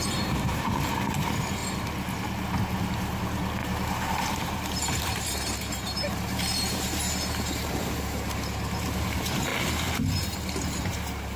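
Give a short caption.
Forestry tractor's engine running steadily under load while its winch drags a bunch of logs on a cable and chain through the snow.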